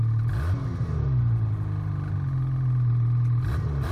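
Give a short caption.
Two-stroke mountain snowmobile engine idling steadily.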